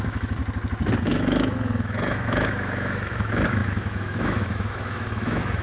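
2007 Yamaha Grizzly 450 ATV's single-cylinder four-stroke engine running at an even, pulsing low beat, then picking up and pulling harder about a second in as the quad rides through mud. Scattered clattering comes over the engine.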